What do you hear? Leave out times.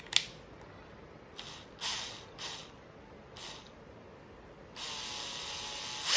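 Bosch GSR 120-Li 12 V cordless drill/driver running unloaded in short trigger pulls, its motor spinning up and winding down several times.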